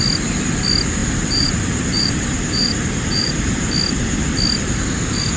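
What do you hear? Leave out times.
Insects calling in a chorus: a continuous high trill.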